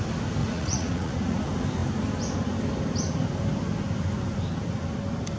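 Outdoor ambience: a steady low rumbling hiss with four short, high-pitched chirps, the loudest near the end.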